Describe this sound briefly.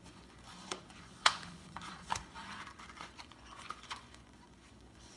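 Paper insert pages and plastic acetate sheets rustling and crinkling as a traveler's notebook insert is handled and flipped through.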